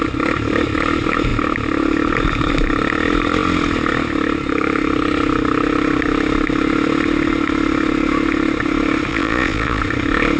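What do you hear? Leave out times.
Honda 400EX quad's single-cylinder four-stroke engine running steadily under way.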